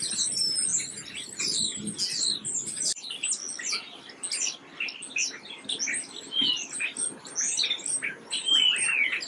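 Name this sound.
songbirds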